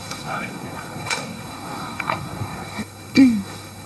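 A film clapperboard snapped shut once, a single sharp clap about a second in. Faint voices are around it, with a short voiced sound near the end.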